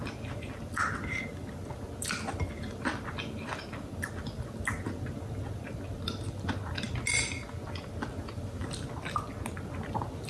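Close-miked chewing and mouth sounds of someone eating pancakes, faint, with scattered small clicks. A fork cuts the pancakes on the plate, with the sharpest clicks about a second in and about seven seconds in.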